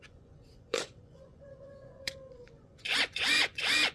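Bauer brushless 3/8-inch cordless impact wrench run free in three short trigger pulls near the end, its motor whine rising and falling with each pull. A single sharp click comes about a second in.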